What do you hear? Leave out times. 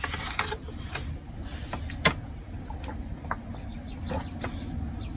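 Plastic water bottle being opened and handled while someone drinks from it.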